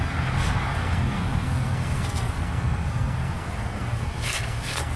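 Two short clicks about four and a half and five seconds in as the broadfork's wooden handle and steel tine frame are handled and fitted together for bolting, over a steady low background hum.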